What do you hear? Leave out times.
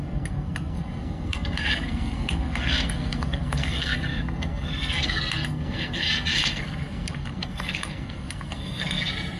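Toy remote-control cement mixer truck driving: a steady low hum from its small motor, with scattered short clicks and rattles of plastic parts.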